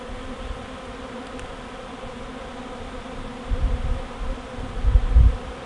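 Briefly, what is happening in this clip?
A fresh swarm of honey bees buzzing in a steady drone, the bees still agitated as they settle onto a swarm box.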